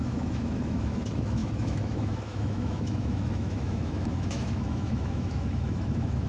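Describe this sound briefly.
A vehicle's engine running steadily at low trail speed with rough dirt-road and rattle noise, heard from inside the cab as a steady low hum.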